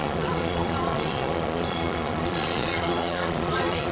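Steady rumble of a nearby vehicle engine running at idle, with people's voices in the background.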